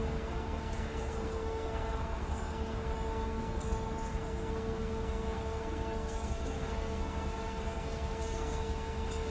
Amfreville-sous-les-Monts, France - Poses sluice
The sluice door opening, letting go a boat inside the sluice.